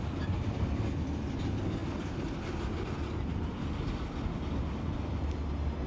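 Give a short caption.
Freight wagons loaded with concrete sleepers rolling past at close range: a steady rumble of wheels on the rails, with a few scattered clicks.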